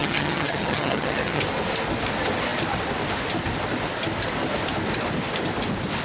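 Steady splashing and spattering water noise, full of small drips and clicks, with no let-up.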